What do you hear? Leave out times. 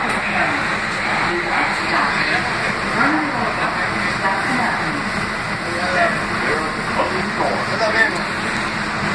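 Running noise heard inside a moving Kawasaki R188 subway car, mixed with the chatter of passengers.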